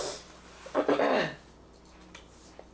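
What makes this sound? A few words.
napkin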